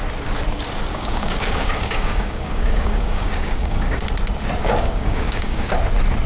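Mountain bike riding down a dirt forest trail: a steady low rumble from the ride, with scattered rattling clicks from the bike and a quick run of clicks about three and a half seconds in.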